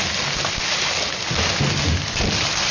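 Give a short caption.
Dry sugarcane stalks and leaf trash crackling, rustling and snapping as they are handled close by, with a few louder knocks.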